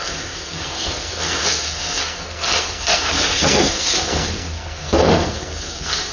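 Plastic wrapping around a flat-screen TV rustling and the cardboard carton scraping as the set is pulled out of its box, with one loud thump about five seconds in.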